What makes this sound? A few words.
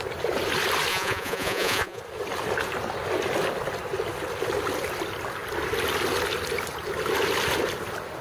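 river water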